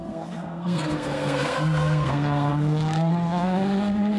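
Turbocharged RX3 rallycross car's engine running hard as the car passes close by. The pitch dips about one and a half seconds in, then climbs steadily as the car accelerates away.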